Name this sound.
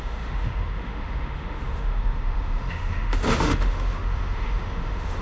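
gold pan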